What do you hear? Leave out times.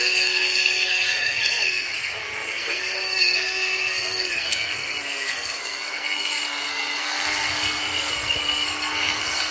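Electric motor and propeller of a Fun Cub radio-controlled plane whining in flight.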